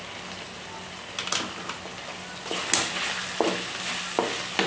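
Chicken, onion and tomato frying in ghee in a metal kadai with a low sizzle. About halfway through a wooden spatula starts stirring in the chilli powder, scraping the pan in several short strokes, and the sizzle grows livelier.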